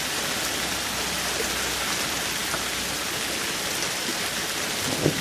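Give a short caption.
Steady rain hissing.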